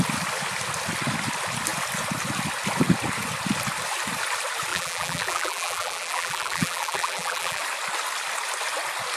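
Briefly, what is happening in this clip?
Small brook babbling and splashing steadily over stones.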